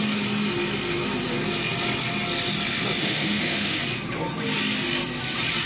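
Bicycle-driven wood lathe with its spindle spinning fast while a stepper-fed CNC cutting tool shaves the turning workpiece, making a steady cutting noise. A steady low hum runs under it and stops about half a second in.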